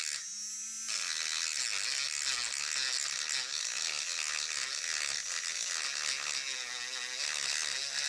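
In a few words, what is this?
rotary tool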